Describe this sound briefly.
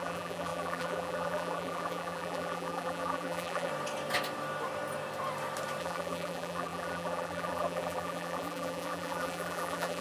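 Steady drone of the car ferry Tokiwa Maru's machinery while under way, a hum at several fixed pitches mixed with a low rush.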